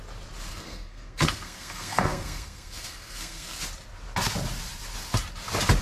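Knocks, scrapes and rustling as a dumpster lid is held open and a grabber stick pokes among cardboard boxes and plastic bags inside the bin. There are several separate knocks, the sharpest about five and a half seconds in.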